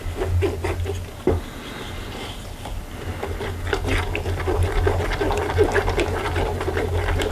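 Wooden spoon scraping and pressing thick tomato sauce through a fine mesh strainer: a soft, irregular scrubbing with small clicks and one sharp knock a little under one and a half seconds in, over a low steady hum.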